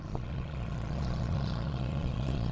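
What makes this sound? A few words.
tractor engine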